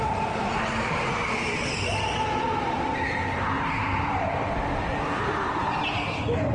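Indoor go-karts racing through a turn on a concrete track: their motors whine steadily, with the pitch sliding down and back up about halfway through as karts pass, over a constant rush of tyre and motor noise.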